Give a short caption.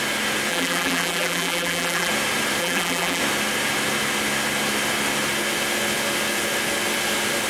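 Dremel rotary tool running at high speed and routing a slot in MDF, a steady whine with cutting noise.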